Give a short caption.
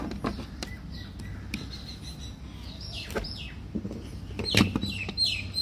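Screwdrivers prying at the plastic housing of a front-load washer's door lock switch, with several sharp clicks and snaps.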